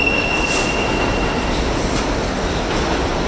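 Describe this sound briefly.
Subway train pulling into an underground station.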